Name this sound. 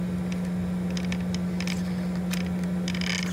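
plastic parts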